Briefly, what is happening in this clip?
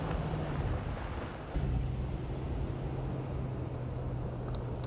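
Toyota Fortuner SUV driving off-road over gravel and sand, its engine humming at a steady pitch that steps up and down as it works.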